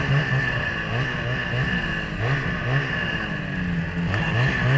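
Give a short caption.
Ski-Doo 800 E-TEC two-stroke snowmobile engine with an MBRP aftermarket exhaust, revving up and down over and over as the sled ploughs through deep snow.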